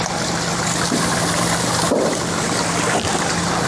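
Country-style pork ribs sizzling on a lit gas grill as barbecue sauce is brushed on: a steady hiss over a low hum, with a few light taps of the basting brush, near the start, about two seconds in and about three seconds in.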